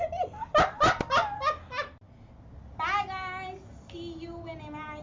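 Girls laughing hard in loud, rapid bursts that die down about two seconds in. A voice then sings a few held notes, each a step lower than the last.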